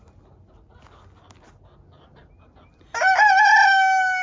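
A rooster crows once, starting about three seconds in: one long, loud call that wavers at first, then holds and slowly falls in pitch.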